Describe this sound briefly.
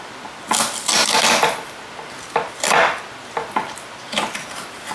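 Masking tape being peeled off a cork rod grip and crumpled in the hand: a few short ripping and crinkling sounds.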